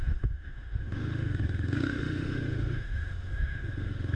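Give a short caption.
Race quad (ATV) engine revving up and backing off over and over as it is ridden hard along a cross-country race trail.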